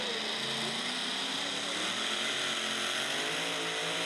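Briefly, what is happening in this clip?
Super modified two-wheel-drive pulling truck's engine running hard at full throttle under load. Its pitch wavers up and down as it pulls.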